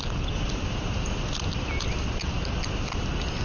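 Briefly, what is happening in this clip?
Crow foraging on gravel: scattered sharp clicks and taps of its beak pecking at peanuts and stones.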